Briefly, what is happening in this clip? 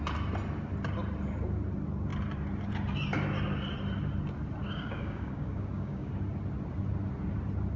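Weight plates being loaded onto a hanging barbell: scattered metallic clanks and knocks as the plates slide onto the bar sleeves.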